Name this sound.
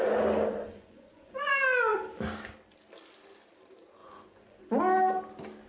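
cat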